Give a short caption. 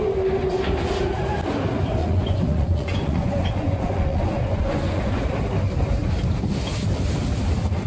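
Matterhorn Bobsleds coaster car running along its tubular steel track, a loud continuous rumble.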